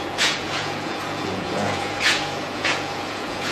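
Four brief rustles of a person moving and handling a paper tape measure, over a steady low hum.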